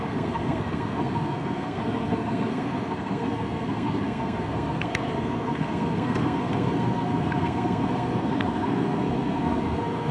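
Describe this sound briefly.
A steady machine-like hum: several held tones over a constant hiss, unchanging throughout.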